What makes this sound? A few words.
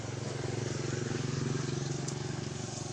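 vehicle engine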